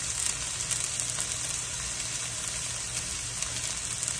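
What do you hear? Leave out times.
Shredded trumpet-mushroom filling frying in a pan, a steady sizzle.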